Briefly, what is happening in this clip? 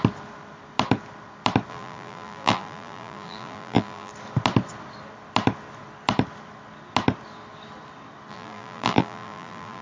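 Computer mouse and keyboard clicks: about twenty sharp, separate clicks at an uneven pace, some in quick pairs, against a quiet room.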